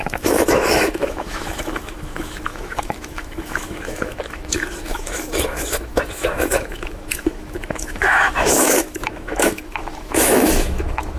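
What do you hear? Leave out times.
Close-up eating sounds of braised pork hock: wet, sticky smacking, sucking and chewing as the fatty meat and skin are bitten and torn off the bone, with irregular sharp mouth clicks.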